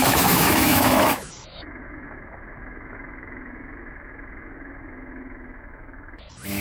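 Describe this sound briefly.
Mountain bike riding on a dirt trail.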